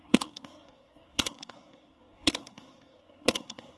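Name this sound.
rifle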